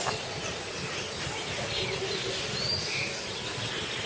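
A steady outdoor hiss with birds chirping now and then, one clear chirp about two and a half seconds in, and a short run of rapid clicks right at the start.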